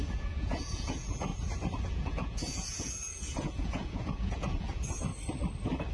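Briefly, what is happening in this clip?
Passenger coaches behind a diesel locomotive pulling out, wheels knocking over the rail joints with a steady low rumble underneath. Several short high wheel squeals come through.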